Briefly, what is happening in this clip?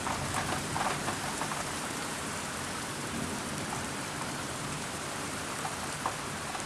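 Heavy rain falling steadily.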